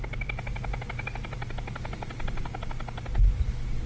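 Video-editing playback stepping through footage a frame at a time, sounding the clip's own recorded audio in tiny slivers. It makes a rapid, even stutter of about ten blips a second, which the editor calls a motorboat effect. The stutter stops about three seconds in, and a brief low thump follows.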